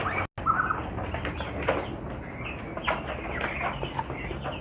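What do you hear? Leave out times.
A flock of Muscovy ducks feeding from a basin of mash: a busy, quick patter of bill clicks and pecks in the feed, with short bird calls mixed in.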